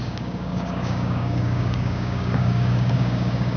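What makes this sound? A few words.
boat engine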